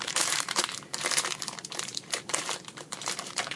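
Packaging crinkling as it is handled, a dense run of irregular little crackles.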